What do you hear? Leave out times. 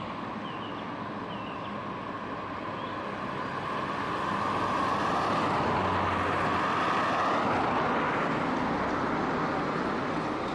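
Electric tram approaching along the tracks.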